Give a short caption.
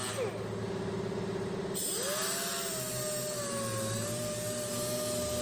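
Orbital sander whining steadily as it sands the primed body repair on a tanker before painting.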